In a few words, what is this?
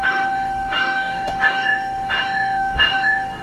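train bell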